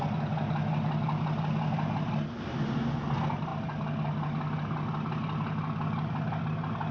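A ship's diesel engine running steadily at low revs with a deep, even hum, dipping briefly a little under two and a half seconds in.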